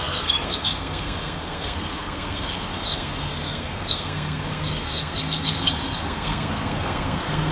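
Birds chirping faintly in the background: short high chirps scattered through, with a quick run of chirps about four and a half to six seconds in, over a low steady hum.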